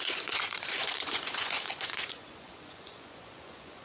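A small bag crinkling and rustling as it is handled and a little charm is pulled out of it. The crackling stops about two seconds in.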